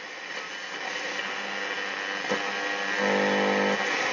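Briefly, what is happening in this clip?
VEF Spidola 230-1 transistor radio being tuned between stations.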